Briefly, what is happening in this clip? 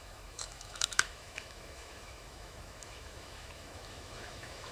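A person biting into and chewing a ripe prickly pear (cactus fruit) close to the microphone.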